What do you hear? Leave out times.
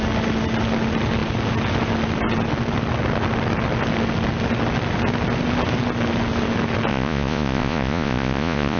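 Multirotor drone's electric motors and propellers buzzing steadily, heard from the drone's own onboard camera, with a constant hum that wavers slightly in pitch and wind rushing over the microphone.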